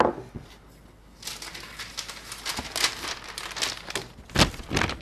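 Tracing paper and green tape being peeled off a piece of leather and lifted away: a run of irregular paper crinkles and rustles, with a couple of louder crackles near the end.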